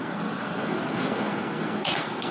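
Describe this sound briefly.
Kitchen scissors snipping through a cooked crab's hard shell: sharp crunching clicks in irregular clusters of a few at a time, over steady room noise.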